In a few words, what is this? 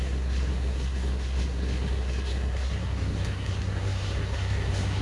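engine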